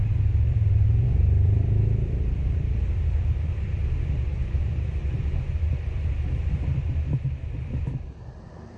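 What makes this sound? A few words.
motor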